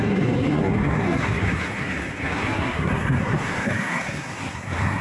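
Wind buffeting the microphone: a low, uneven rumble that swells and eases, easing briefly near the end.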